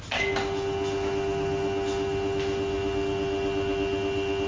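A click about a third of a second in, then the Casio SE-G1 cash register's built-in thermal printer running with a steady hum as it prints an X (interim sales) report.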